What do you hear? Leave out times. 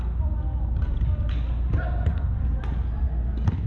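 Badminton rackets striking shuttlecocks in a gym hall, sharp irregular clicks from several courts, over distant voices and a steady low rumble.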